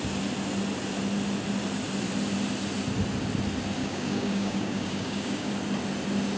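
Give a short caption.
Single-disc rotary floor scrubber running steadily with a constant hum, its rotating brush shampooing a carpet.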